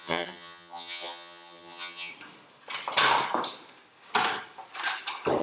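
Metal kick scooters clattering and knocking on a hard floor, with footsteps: a string of irregular clatters.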